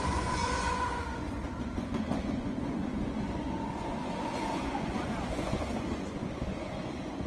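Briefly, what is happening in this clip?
Double-stack intermodal container cars of a freight train rolling past close by: a steady rumble and clatter of steel wheels on rail.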